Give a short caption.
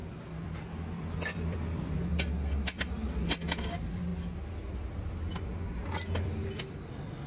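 Light metallic clinks and taps from lead battery plates and hand tools being handled, scattered irregularly, over a low motor drone that fades and returns.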